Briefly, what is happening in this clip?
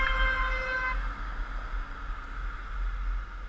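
Motorcycle riding through traffic, heard from a helmet camera: steady wind rumble on the microphone over the running bike.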